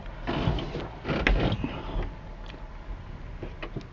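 Light clicks and rustling of a hand handling the cables and connectors at a Topcon MC-i4 machine control box, with one sharper click about one and a half seconds in.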